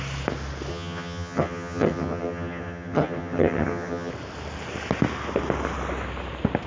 New Year's fireworks, Severodvinsk, Russia - New Year's fireworks
New Year's fireworks.
Severodvinsk, Arkhangelsk Oblast, Russia